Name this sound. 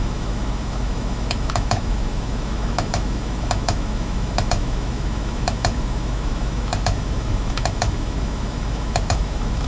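computer mouse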